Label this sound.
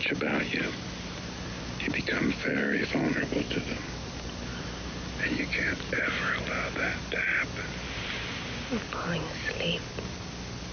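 whispering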